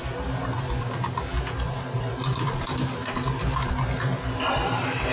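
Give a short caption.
Typing on a computer keyboard, faint.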